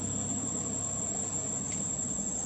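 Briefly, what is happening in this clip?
Forest insects making a steady high-pitched drone, over a low rumbling background.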